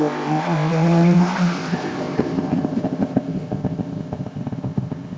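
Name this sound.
car engine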